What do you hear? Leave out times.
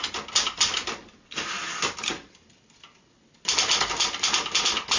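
1972 Royal Mercury ultraportable manual typewriter, built by Silver-Seiko, being typed on: a fast, steady clatter of type bars striking the platen, broken by a few short pauses.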